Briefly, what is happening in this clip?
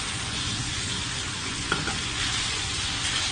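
Broccoli and bacon sizzling steadily in oil in a frying pan as they are stirred.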